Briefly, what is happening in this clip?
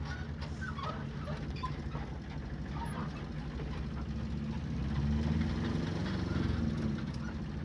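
Small vehicle's engine running while driving, heard from inside the cabin, with occasional clicks and rattles.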